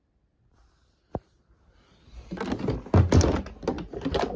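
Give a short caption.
Knocks, rattles and sharp plastic clicks as a 1990 Numatic Turbovac TVS2 upright vacuum cleaner is handled.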